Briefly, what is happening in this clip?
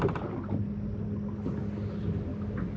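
Sounds of a fishing boat on the river: a steady low hum with scattered knocks and clunks.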